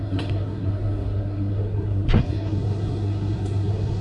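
A steady low electrical hum, with one sharp knock a little over two seconds in and two faint ticks.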